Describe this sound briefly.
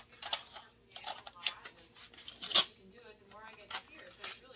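Prismacolor coloured pencils clicking against one another and their case as they are handled and sorted: sharp, irregular clicks.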